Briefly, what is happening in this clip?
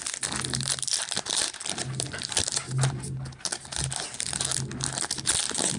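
Foil wrapper of a 2020 Playoff football card pack crinkling and tearing as it is ripped open by hand.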